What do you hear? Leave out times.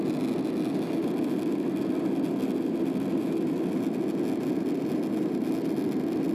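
Jet airliner cabin noise during the climb after takeoff: the engines and rushing air make a loud, steady, deep drone that does not change.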